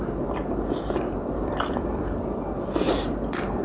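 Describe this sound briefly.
A person chewing food with the mouth closed: faint wet mouth sounds and scattered short clicks and smacks.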